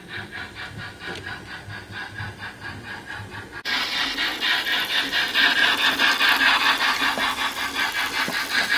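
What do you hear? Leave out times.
H0-scale model G 4/5 steam locomotive running with its sound decoder playing steam exhaust chuffs and hiss through its small speaker, a fast even beat. It grows fainter as the train moves away.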